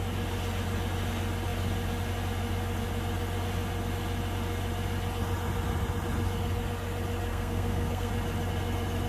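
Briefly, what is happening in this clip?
Kubota DC-105X combine harvester's diesel engine running steadily with a low hum.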